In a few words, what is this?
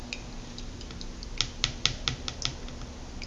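colander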